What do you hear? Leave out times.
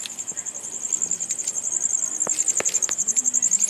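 Crickets chirping in a continuous, rapidly pulsing high trill.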